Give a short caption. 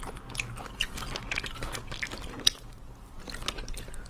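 Close-miked biting and chewing of cooked crayfish, with many sharp clicks and crackles as shell and meat are bitten, over a faint steady low hum.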